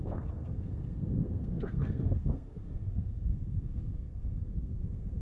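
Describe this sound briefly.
Wind buffeting a body-worn action camera's microphone: a steady low rumble, with a few brief fainter sounds over it.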